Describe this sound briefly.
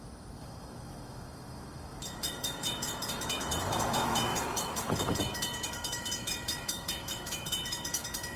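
Crossing activating.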